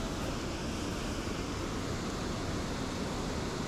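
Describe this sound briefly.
Mountain stream water rushing, a steady even roar.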